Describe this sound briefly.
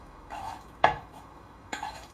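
Wooden chopsticks and a saucepan knocking and scraping as linguine is pushed out of the pan onto a ceramic plate. There are several sharp clacks.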